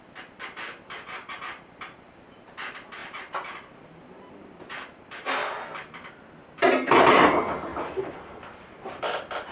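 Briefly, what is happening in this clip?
Short creaks, squeaks and clicks from a loaded barbell and home-made wooden bench press rack during a set of bench presses.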